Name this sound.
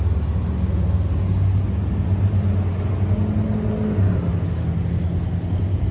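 car engine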